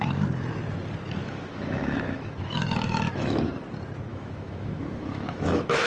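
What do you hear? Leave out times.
A black panther calling in a string of rough, throaty big-cat calls after a brief silence.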